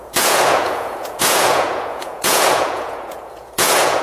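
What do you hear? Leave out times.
Glock 21 Gen 4 pistol firing .45 ACP rounds.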